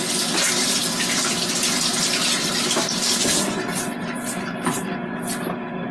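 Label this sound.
water tap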